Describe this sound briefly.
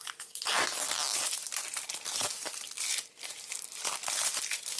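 Plastic shrink-wrap being torn and pulled off a small pen box.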